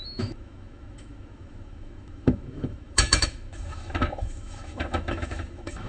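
Stainless steel mixing bowl clinking and rattling as diced eggplant is tossed and mixed with flour by hand. A burst of clattering about three seconds in is the loudest part, followed by lighter irregular clinks.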